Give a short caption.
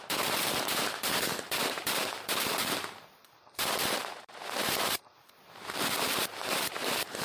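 A row of firecrackers exploding in quick succession, a fast run of sharp bangs.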